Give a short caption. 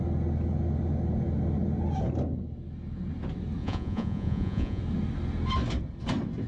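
Pickup truck engine running steadily while reversing slowly under a fifth-wheel trailer, with several metal clunks and knocks as the trailer's pin box meets the fifth-wheel hitch.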